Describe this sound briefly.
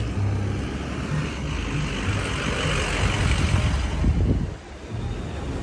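Vehicles driving past on a road.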